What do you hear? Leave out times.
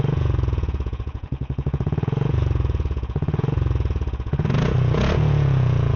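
Royal Enfield Classic 350's single-cylinder engine breathing through a SCUD barrel aftermarket exhaust.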